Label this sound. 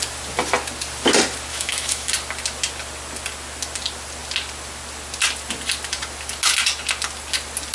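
plastic bag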